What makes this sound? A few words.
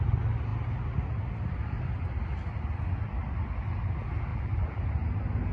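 traffic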